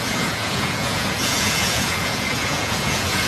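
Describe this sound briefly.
Freight train of tank cars and open wagons rolling past, its wheels running over the rails with a steady, continuous noise.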